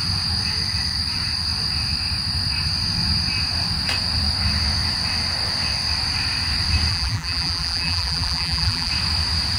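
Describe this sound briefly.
A steady high chorus of night insects, crickets and the like, runs over a low rumble of distant thunder.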